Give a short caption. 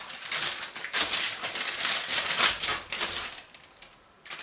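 Baking paper crinkling and rustling on a metal baking tray as strands of soft, nut-filled yeast dough are lifted and twisted together.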